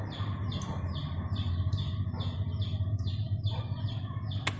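A bird chirping over and over in an even rhythm, nearly three short falling chirps a second, over a steady low hum. A single sharp click sounds near the end.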